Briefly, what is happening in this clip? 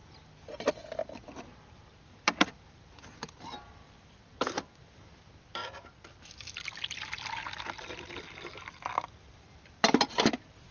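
Breakfast being prepared at camp: short clicks and knocks of utensils and containers being handled, with liquid poured now and then.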